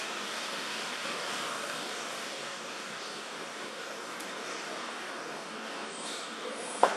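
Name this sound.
ambience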